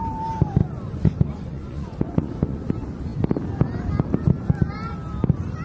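Aerial fireworks going off: a steady run of sharp bangs and crackles, several each second.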